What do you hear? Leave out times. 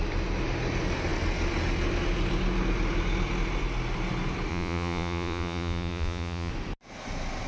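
Volvo B11R coach's 430 hp six-cylinder diesel engine running close by as the coach pulls away.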